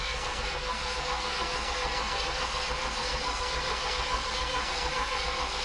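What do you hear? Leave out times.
Mitsubishi Minicab U42T kei truck's three-cylinder engine cranking on the starter motor without catching: a steady, rapid churning with a starter whine over it. It will not fire because there is no ignition spark, even with a new distributor cap and rotor fitted.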